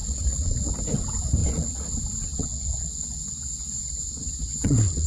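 Steady high-pitched insect drone, with a low rumble underneath and a few faint knocks, the clearest about four and a half seconds in.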